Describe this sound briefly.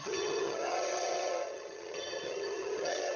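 Alco steam locomotive No. 11 running with its passenger train, a fast, even rhythm of strokes.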